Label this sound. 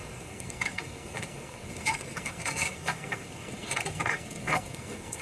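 food handling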